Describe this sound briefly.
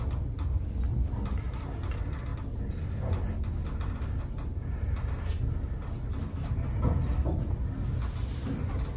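Lift car travelling between floors: a steady low rumble with a few faint clicks and knocks.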